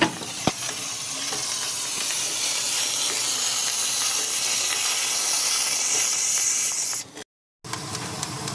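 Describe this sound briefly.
Steam hissing from the boiler fittings of a small coal-fired model steamboat while it raises steam.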